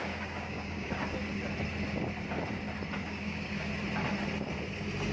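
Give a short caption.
An engine running steadily with a low hum.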